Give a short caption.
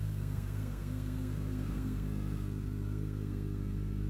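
Kawasaki ZZR1400's inline-four engine idling steadily through an Akrapovic silencer, with no revs.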